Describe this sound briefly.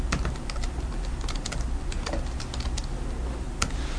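Typing on a computer keyboard: a run of uneven, quick keystrokes, as a command is typed into a terminal.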